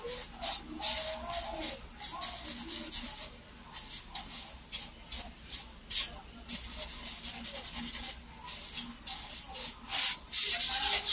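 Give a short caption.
Charcoal scratching across sketchbook paper in short hatching strokes.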